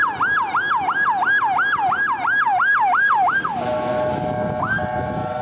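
Fire engine siren yelping: fast rising-and-falling wails, about three a second. A little under four seconds in it switches to a steady, loud horn-like blare, then starts yelping again at the very end.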